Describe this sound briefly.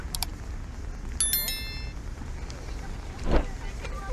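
Outdoor ambience on a busy foot and cycle path: a steady low rumble with faint passing voices.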